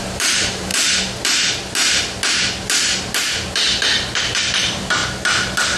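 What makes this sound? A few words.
hammer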